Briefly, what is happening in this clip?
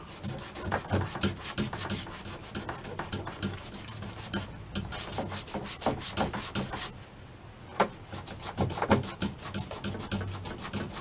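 Microfibre cloth rubbed briskly back and forth along a Zziplex 2500LM fishing rod blank in quick scratchy strokes, wiping the leftover decal residue off its gloss finish. The rubbing pauses a few times, and there are a few sharp clicks.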